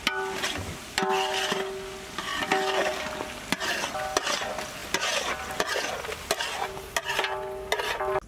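Flat metal spatula stirring mutton and freshly added spice powders in a large aluminium pot, scraping and knocking against the pot with a ringing tone each time, over the sizzle of the meat frying. The sound drops away shortly before the end.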